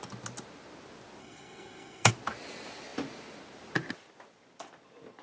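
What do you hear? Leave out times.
Typing on a laptop keyboard: scattered keystrokes.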